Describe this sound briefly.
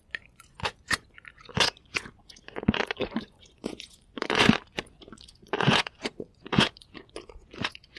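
Close-miked chewing of a mouthful of sauced enoki mushrooms: a rapid, irregular run of wet crunches and mouth smacks.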